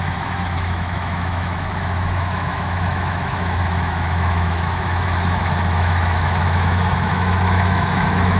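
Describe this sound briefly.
Kubota DC70 combine harvester, fitted with a threshing-machine gearbox, running as it cuts rice: a steady engine hum with threshing noise above it, growing steadily louder as the machine draws closer.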